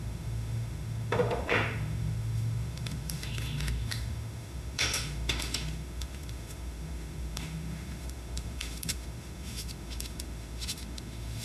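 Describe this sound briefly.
A small plastic eyeshadow pot is handled.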